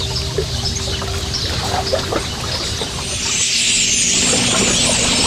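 Scattered high bird chirps over faint steady tones that die away about halfway through. From about three and a half seconds in, a dense, high chattering chorus swells up and grows louder.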